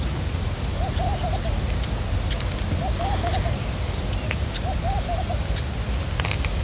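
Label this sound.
bird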